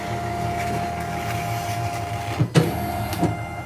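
CNY E900 computerized embroidery machine's embroidery-unit motors driving the hoop across the bed during a slow test run. It makes a steady electric whine in two stretches, with a click between them about two and a half seconds in.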